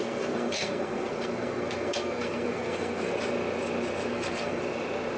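Knife slicing raw chicken breast into strips, with quiet cutting and rubbing sounds and two sharp taps of the blade against the board, about half a second in and again about two seconds in, over a faint steady hum.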